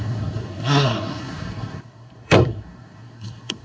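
Wind and water noise from an open boat on choppy water, with a brief faint voice about a second in. After a cut, a single sharp knock about halfway through is the loudest sound, followed by a few faint clicks.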